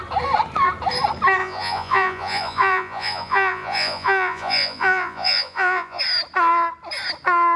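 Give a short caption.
A donkey braying.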